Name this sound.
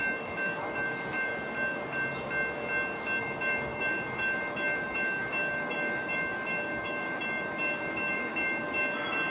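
crossing bell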